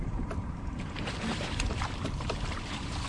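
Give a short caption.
Wind buffeting the microphone in a steady low rumble, with scattered light clicks and splashes as a hooked bass is fought at the surface beside a kayak.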